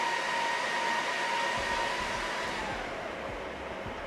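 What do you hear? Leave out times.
Steady whir of rack-mounted server cooling fans.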